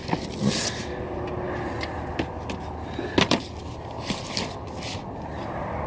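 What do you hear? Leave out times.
Cardboard boxes and packaged figures being handled and shifted, with scattered scrapes and knocks.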